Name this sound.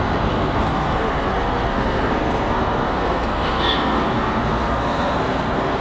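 traffic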